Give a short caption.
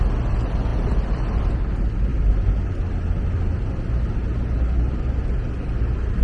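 Steady city street noise of vehicle engines running, low and rumbling.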